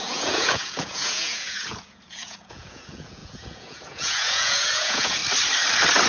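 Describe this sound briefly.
Arrma Infraction RC car's electric motor whining through about four loud full-throttle runs, its pitch rising and falling, with the tyres churning loose dirt. There is quieter driving between the runs.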